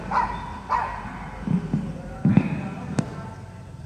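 A handheld microphone being handled: a few low bumps and then one sharp click. Early on, two short high-pitched calls are heard faintly.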